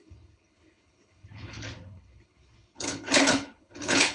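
Hands rolling and sliding strips of poppy-seed dough across a tiled countertop: a soft scrape about halfway through, then two louder rubbing scrapes near the end.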